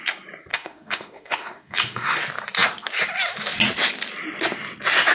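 Close-up chewing and lip-smacking of a mouthful of tiger-skin pork (braised pork with its skin), a run of irregular wet smacks and clicks with a few louder ones in the second half.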